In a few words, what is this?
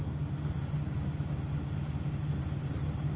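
diesel engine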